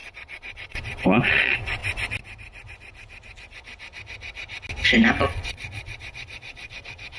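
Spirit-box ('Vox') app on a phone sweeping through noise: a fast, even stutter of rasping static several chops a second. Two short, louder voice-like fragments break through, about a second in and again about five seconds in.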